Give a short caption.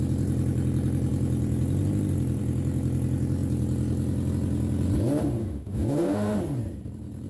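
A 2012 Yamaha R6's inline-four engine idling steadily.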